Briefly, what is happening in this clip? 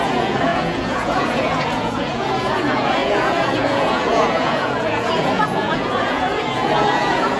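Crowd chatter: many people talking at once, a steady din of overlapping voices with no single speaker standing out.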